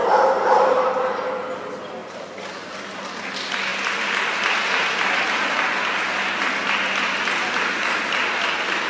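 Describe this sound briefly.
Background chatter of people in a large hall over a steady low hum.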